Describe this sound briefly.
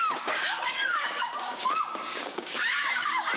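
Several voices shouting and laughing excitedly over one another, with no clear words.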